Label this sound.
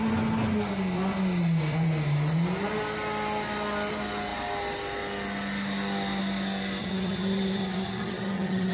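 car engine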